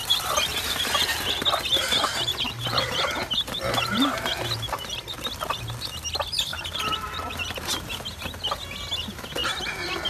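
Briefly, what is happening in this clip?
Chickens clucking.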